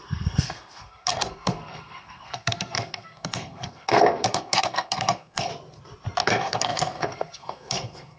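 Small open-end wrench clicking and clinking against the bolt of a riding mower battery's negative terminal as the ground cable is tightened back on, in an irregular run of sharp metal ticks.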